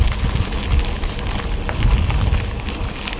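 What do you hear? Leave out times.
Wind rumbling on the microphone of a moving bicycle, with scattered crackles and clicks from the tyres rolling over a rough surface.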